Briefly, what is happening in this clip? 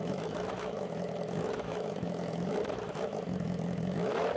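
BMW S1000RR inline-four engine heard right at the tailpipe.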